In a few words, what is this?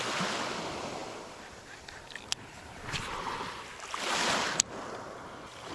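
surf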